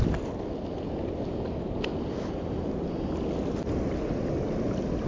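Fast, turbulent water rushing down a concrete-lined spillway channel, a steady rush with a low rumble, with some wind noise on the microphone.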